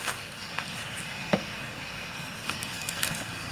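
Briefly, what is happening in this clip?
Light knocks, taps and clicks from a wooden packing crate being handled, scattered and irregular.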